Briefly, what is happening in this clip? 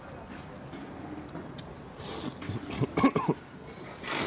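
Mouth sounds of a man eating beef noodles.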